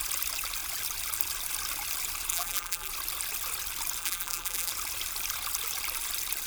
Court-St.-Étienne, Belgique - Ry Pirot stream
The very quiet Ry Pirot stream, flowing in a beautiful forest.
Court-St.-Étienne, Belgium, 12 January 2017